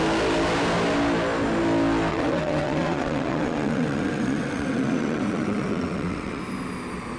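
Ford Mustang Mach 1's 5.0-litre V8 running on a chassis dyno, very loud at first, then winding down after the pull as the revs and a high whine fall away together.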